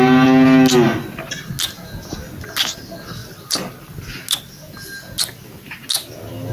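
A cow moos: one long, low call that ends a little over half a second in, and another begins near the end. In between, sharp ticks come evenly about once a second.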